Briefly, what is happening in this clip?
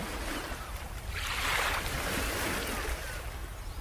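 Ocean surf.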